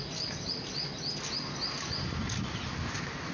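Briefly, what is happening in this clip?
Outdoor morning ambience of birds calling.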